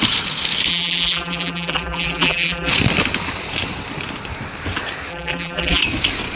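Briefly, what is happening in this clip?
Tall grass stems rustling and crackling against the hang glider's wing-mounted camera, with scattered clicks.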